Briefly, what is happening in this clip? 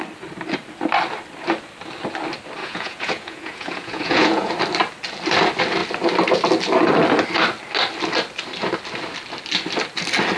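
Cardboard toy box being opened by hand.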